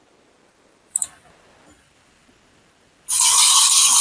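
A quick double click about a second in, likely a computer mouse button, then from about three seconds in a loud, scratchy rustling noise that continues.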